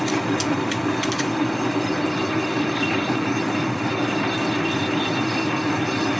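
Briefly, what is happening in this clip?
Metal lathe taking a heavy roughing cut through the cast flange of a Volvo portal-axle stub axle: a steady metal-on-metal cutting noise over the running lathe.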